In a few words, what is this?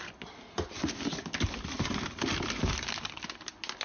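plastic bag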